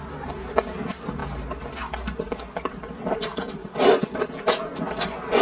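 Instant noodles slurped in from chopsticks: a run of four loud slurps about half a second apart in the second half, after a few faint clicks of chopsticks in the bowl.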